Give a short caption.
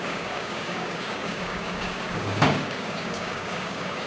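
Steel pieces clinking and knocking against a steel welding table as they are set in place.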